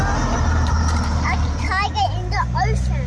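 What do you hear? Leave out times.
A low rumble runs throughout.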